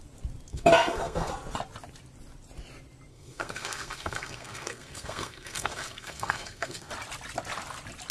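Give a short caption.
Hands sloshing and rinsing freshly cleaned small fish in a plastic basin of water.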